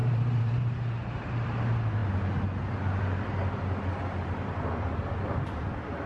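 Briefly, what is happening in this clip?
A steady mechanical hum with a low drone over a haze of running noise.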